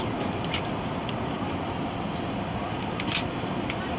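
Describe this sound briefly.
Steady rushing hum of the flight-deck ventilation and equipment cooling fans in a parked Airbus A380 with its engines shut down, broken by a handful of sharp clicks.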